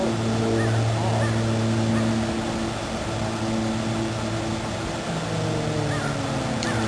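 A steady motor hum that slides down in pitch about five seconds in, with a few faint short chirps and a sharp click near the end.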